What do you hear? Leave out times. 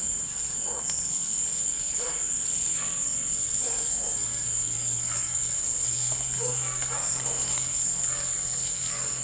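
Chorus of night insects trilling steadily at a high pitch.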